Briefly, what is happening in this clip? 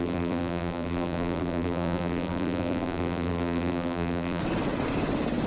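Boeing AH-64D Apache Longbow attack helicopter hovering low: its twin turboshaft engines and main rotor running loud and steady, with the rotor's fast beat and a faint high whine over it.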